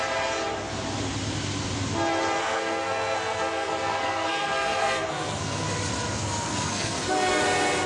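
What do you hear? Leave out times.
CSX diesel locomotives on an empty coal train approach and pass close by, their rumble growing steadily louder.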